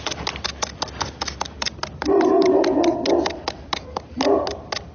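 Plastic cutlery stabbing and scraping into hard dirt in a fast run of sharp clicks, about six a second. A short hum-like voice sound comes about two seconds in and again briefly near the end.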